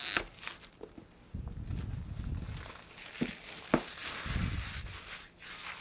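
Plastic shrink wrap crinkling as it is pulled off a cardboard box, followed by the box being handled and shuffled on the table, with a couple of sharp clicks.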